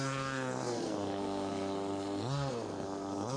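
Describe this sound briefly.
An RC buggy's small two-stroke nitro engine racing around a dirt track, its revs rising and falling again and again as the throttle is blipped through the corners.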